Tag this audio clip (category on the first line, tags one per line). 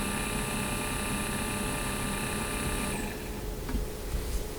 Sound effects > Objects / House appliances
fast
deck
rewind
play
noises
cassette
mechanical
forward